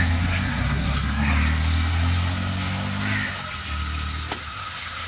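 Mahindra 265 DI tractor's three-cylinder diesel engine running steadily, dropping back to a quieter run about three and a half seconds in.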